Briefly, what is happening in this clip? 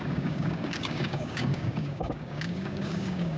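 Inside a Toyota passenger car driving slowly: a steady low engine and road hum, with scattered sharp clicks and knocks from the cabin.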